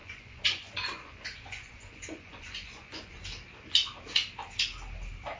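Metal spoons clinking and scraping against ceramic rice bowls while eating, a string of irregular short clicks.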